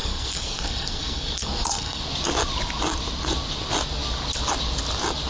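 Close-up chewing of crunchy food picked by hand from a spread of grilled fish and fresh vegetables: a string of short crunches, about two a second, the loudest about two seconds in, right at a clip-on microphone.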